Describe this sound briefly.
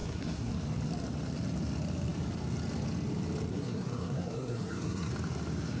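A procession of motorcycles riding past on the road, their engines blending into continuous loud engine noise.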